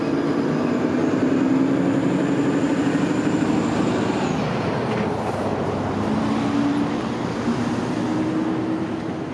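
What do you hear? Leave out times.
Passing vehicles rumbling by.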